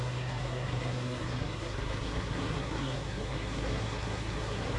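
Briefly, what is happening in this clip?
Polaris ATV engine running under way on a dirt trail, its pitch shifting up and down with the throttle, over a steady hiss.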